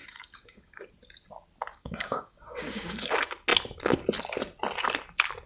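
A person slurping spaghetti strands into the mouth about two and a half seconds in, then chewing with short wet clicks and smacks.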